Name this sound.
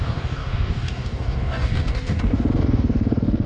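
motorcycle engine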